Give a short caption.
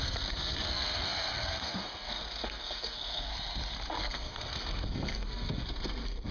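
Mountain bike rolling fast down a dirt trail, heard from a camera mounted on the bike: a steady rumble of wind and tyres with constant knocks and rattles as the bike is shaken over bumps.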